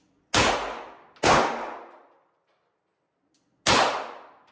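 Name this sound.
pistol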